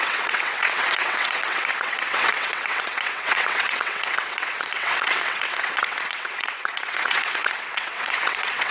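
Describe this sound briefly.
Audience applauding steadily: many people clapping at once in a large hall.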